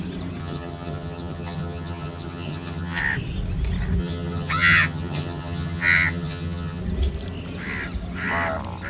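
Greater flamingos calling: about six separate calls in the second half, one of them a rising-then-falling call, over a steady low rumble.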